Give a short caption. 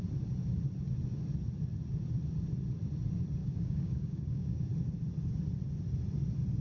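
Steady, loud low rumble of engine and airflow noise inside the cabin of a Boeing 747-400 airliner in flight at low altitude with its flaps extended.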